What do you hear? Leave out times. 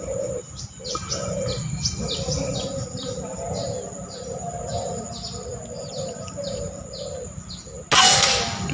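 Two sharp shots from a Bocab 500cc FX air rifle.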